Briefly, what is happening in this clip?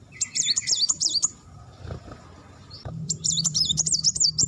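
Male brown-throated sunbird (kolibri muncang) singing its rapid rolling 'tembakan' phrases.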